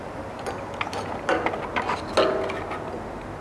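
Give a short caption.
Scattered small clicks and rattles of gloved hands handling a print head's flat ribbon cable and its plastic connector inside a UV printer's carriage.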